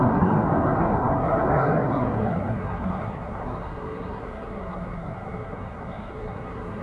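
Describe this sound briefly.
Airbus A380 jet engines on landing approach.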